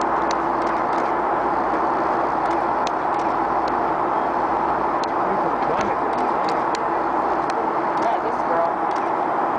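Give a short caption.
Steady drone of an aircraft cabin in flight: engine and airflow noise heard from inside the plane.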